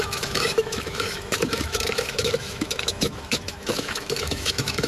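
Metal spoon stirring and knocking inside a steel container, giving quick irregular clinks with short metallic rings.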